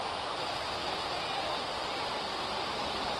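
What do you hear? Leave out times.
Fountain water jets arcing into a large pool, splashing steadily: an even, unbroken rush of falling water.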